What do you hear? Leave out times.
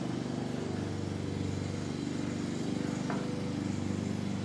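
A steady low machine hum.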